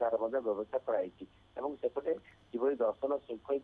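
Speech only: a reporter talking over a telephone line, the voice thin and narrow.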